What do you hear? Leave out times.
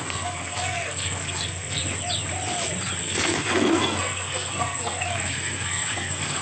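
Birds calling around a farmyard: many short, high chirps throughout, with lower clucking calls from chickens now and then. Under them, a plastic scoop scrapes and shakes through a sack of dry ground feed.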